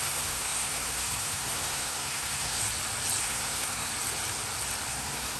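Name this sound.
sizzling food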